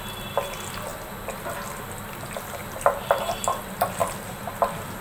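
Bare hand squeezing and mixing raw chicken pieces in an oily spice marinade in a bowl: irregular wet squelches and soft smacks, coming more often a little past the middle.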